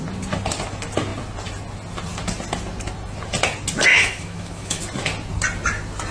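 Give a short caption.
A cat and a duck scuffling on a hard floor.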